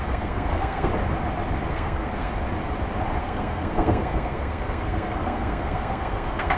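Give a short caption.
Class 313 electric multiple unit running steadily, heard from inside its driving motor car. The wheels rumble on the track under a steady hum, with a few short clicks over rail joints.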